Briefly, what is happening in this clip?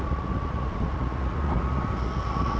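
Airflow buffeting the microphone during paraglider flight, a dense low rumble.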